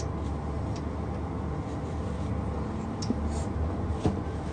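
A few light clicks and taps of small objects being handled, over a steady low background hum.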